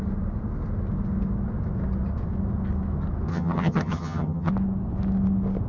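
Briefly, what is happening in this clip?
A steady low machine hum over a constant rumble.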